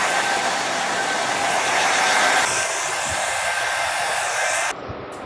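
Handheld hair dryer blowing steadily. It gets a little quieter about two and a half seconds in, then switches off suddenly about four and a half seconds in.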